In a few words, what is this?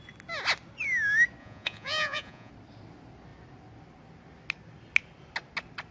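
parakeet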